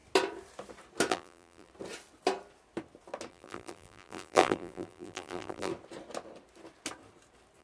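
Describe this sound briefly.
Irregular clanks, clinks and scrapes of a hand tool and metal parts as a dishwasher is pulled apart.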